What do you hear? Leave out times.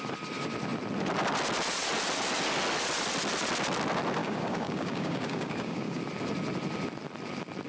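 Helicopter in flight heard from inside the cabin: steady engine and rotor noise with a high whine.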